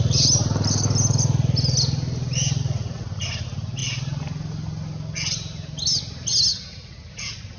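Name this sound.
vehicle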